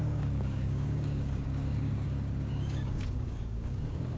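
Vehicle engine running steadily as it drives slowly over a rough muddy dirt track, heard from inside the cab, with a few sharp clicks and knocks from the bumps.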